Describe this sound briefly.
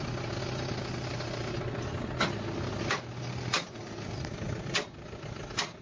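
Farm tractor's diesel engine running steadily.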